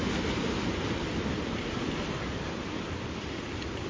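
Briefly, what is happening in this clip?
Sea surf breaking and washing against a rocky shore below, a steady rushing with wind buffeting the microphone.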